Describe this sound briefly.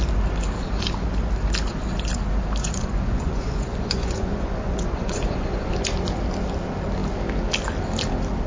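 Close-miked mukbang chewing and biting of pork spare ribs braised in coconut water, with many short sharp mouth clicks throughout.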